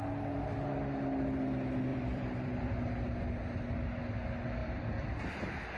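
Steady freeway traffic noise with a low engine drone running through it; the drone slowly falls in pitch and fades out near the end.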